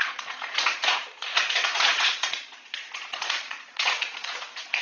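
A foil-lined Takis chip bag crinkling and rustling as it is squeezed and shaken, tipping crushed chips out into a plastic container, in repeated bursts of crackling.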